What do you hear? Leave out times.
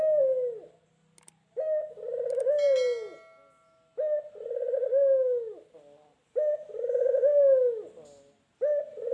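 Male puter dove (domestic ringneck/Barbary dove) cooing in its cage.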